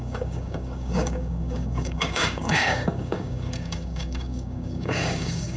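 A single sharp knock about two seconds in, then a short breathy rush, over a faint steady hum.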